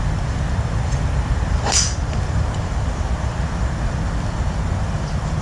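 Srixon Z 785 driver striking a golf ball about one and a half seconds in: one sharp crack with a short ringing tail, over a steady low background rumble.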